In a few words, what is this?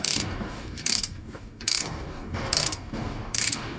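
ratchet wrench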